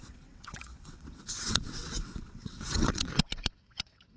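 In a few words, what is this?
water splashing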